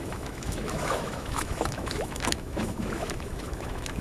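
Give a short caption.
A boat under way: a steady low engine rumble with wind on the microphone and the wash of water.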